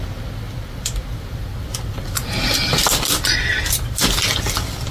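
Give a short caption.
Clear plastic bags crinkling in several bursts as small packaged earrings are handled, with quieter gaps between.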